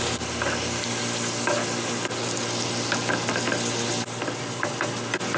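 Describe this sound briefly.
Ground beef sizzling as it browns in a frying pan. A wooden utensil stirs and breaks up the meat.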